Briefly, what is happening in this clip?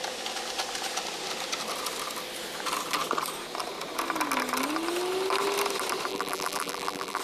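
Hand screwdriver backing self-tapping screws out of a plastic RV fender shroud fixed to aluminium trim: irregular light clicks and taps, some in quick little runs.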